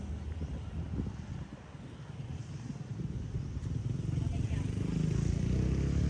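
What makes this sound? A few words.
motorbike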